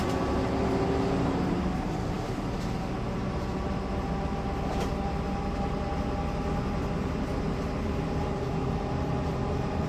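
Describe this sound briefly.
MAN NL202 city bus's D08 diesel engine running as the bus drives.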